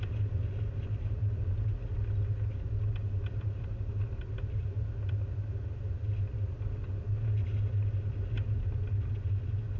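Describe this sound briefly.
Jeep engine and road noise heard from a camera on the hood, a steady drone.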